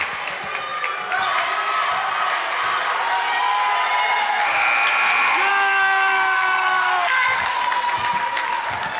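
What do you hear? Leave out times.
Basketball bouncing on a hardwood gym floor during play, with players' and spectators' voices calling out across the gym.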